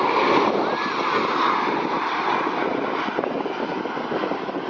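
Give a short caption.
Airbus A321neo's twin jet engines at taxi power, a steady distant rushing drone, mixed with wind buffeting the microphone.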